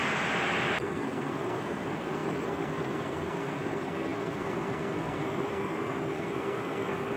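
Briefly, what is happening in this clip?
A large diesel coach passes on the road.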